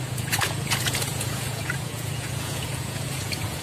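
A faint single sharp splash about half a second in, as a baited fishing line drops into still canal water, followed by a few faint ticks over a faint steady low hum.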